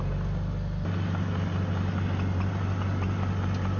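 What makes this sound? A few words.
diesel engine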